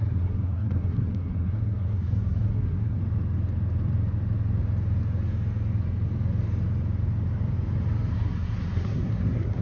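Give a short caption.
Tuk-tuk engine running steadily while riding, heard from inside the passenger cabin as a continuous low drone with road noise, plus a few brief higher hisses.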